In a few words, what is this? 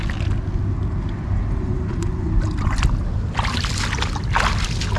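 water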